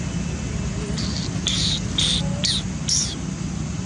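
A calling insect gives five short, high, buzzy chirps in quick succession between about one and three seconds in, the first one faint. A steady low hum runs underneath.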